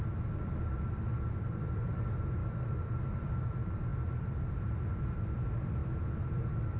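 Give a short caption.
Steady cabin noise inside a Boeing 777-236ER on its descent to land.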